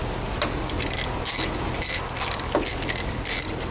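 Ratchet wrench clicking in short runs of strokes as exhaust manifold nuts are snugged onto their studs.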